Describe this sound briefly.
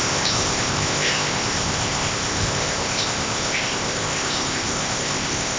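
Steady rainforest insect chorus, an even hiss.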